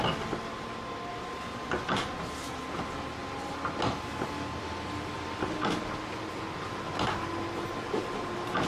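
Inside a JR East 205-600 series electric train running slowly: the wheels click over rail joints about every two seconds, the clicks coming a little closer together toward the end as the train picks up speed, over a steady hum of the car's equipment.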